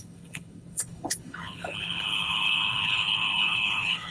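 A few sharp clicks, then an electric hair clipper switches on about one and a half seconds in and runs with a steady high buzz as it cuts at the nape, the buzz dropping away near the end.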